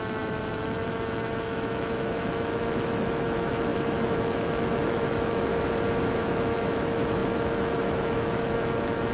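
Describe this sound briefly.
Turnigy 2822 brushless outboard motor spinning a 7060 two-blade slow-fly propeller at steady cruise throttle: a constant high hum with even overtones over a rush of wind hiss.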